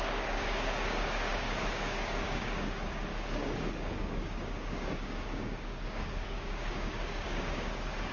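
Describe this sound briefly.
Steady machinery drone, a continuous low hum with several constant tones under an even rushing noise.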